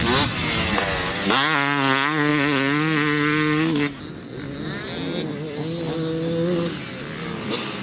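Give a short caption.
2005 Yamaha YZ250 single-cylinder two-stroke dirt bike engine being ridden hard, its pitch rising and falling over and over as the throttle is opened and chopped. The sound changes abruptly several times.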